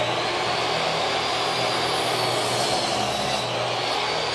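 Hitachi compact miter saw running at full speed with a high motor whine while its blade is lowered through a pine 2x4. Near the end the trigger is released and the whine starts to fall as the blade spins down.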